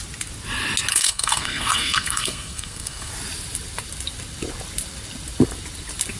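Aluminium can of lemon chu-hi being handled and opened: a sharp click with a brief fizzing hiss about a second in, then a few small clicks and knocks, and a short breathy burst near the end.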